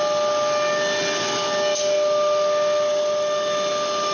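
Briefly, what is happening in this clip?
Double-spindle CNC wood router's HSD spindles running at speed, a steady whine of several held tones as the cutter works a particleboard panel.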